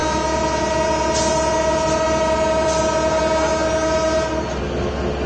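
Diesel locomotive's horn sounding one long, steady blast that cuts off about four and a half seconds in, over a low rumble.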